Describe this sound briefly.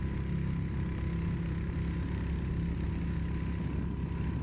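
Small outboard motor driving a boat, for the first stretch under gusty wind on the microphone with surges of water and spray.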